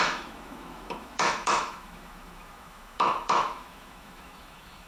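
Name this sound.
hammer tapping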